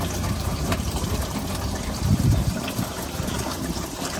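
Antifreeze draining from a truck radiator in a scattered stream and splashing into a bucket. There is a louder dull thump about two and a half seconds in.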